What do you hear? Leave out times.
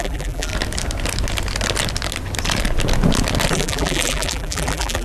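Plastic ice-pop wrappers crinkling and tearing as they are ripped open by hand: a dense run of sharp crackles.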